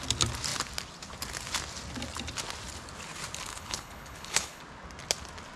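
Footsteps crunching through dry leaf litter and brush, with irregular crackles and a few sharper twig snaps, the loudest about four and a half seconds in.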